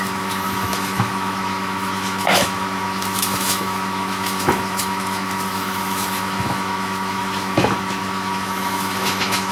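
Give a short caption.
Munchkin kittens giving an occasional short mew, with scattered light knocks and clicks, over a steady hum.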